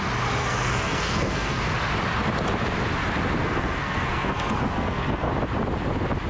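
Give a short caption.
Steady wind rushing over a bicycle camera's microphone while riding, with road traffic beneath it.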